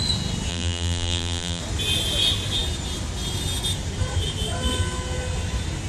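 Road traffic at a busy junction: a steady low rumble of motorbike, auto-rickshaw and car engines, with short horn toots. A long steady horn note starts about four and a half seconds in.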